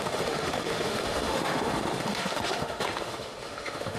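Skateboard wheels rolling over stone paving slabs, a continuous rough rumble, with three sharp clacks of the board a little past the middle.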